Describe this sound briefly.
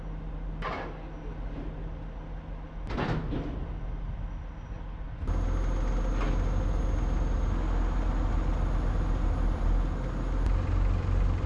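Heavy truck's diesel engine running at idle, with a few sharp metal knocks.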